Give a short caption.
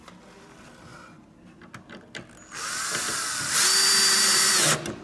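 Ryobi cordless drill driving a screw through the bottom of a cedar back slat.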